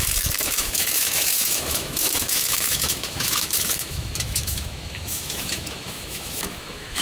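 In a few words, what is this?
aluminium foil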